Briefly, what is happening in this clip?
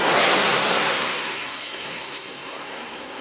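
Small sea waves washing onto a beach.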